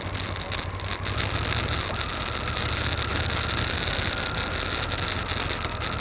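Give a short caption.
Motorcycle engine running steadily while riding a gravel track, over a constant hiss of wind and road noise.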